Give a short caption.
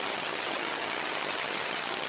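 Loud, steady rush of flowing creek water, an unbroken hiss with no let-up.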